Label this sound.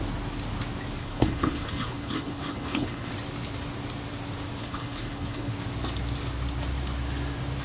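screwdriver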